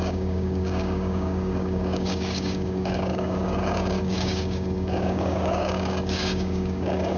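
Felt-tip Sharpie marker drawing curved strokes on paper: faint scratching, several strokes in a row, mostly in the second half, over a steady low hum.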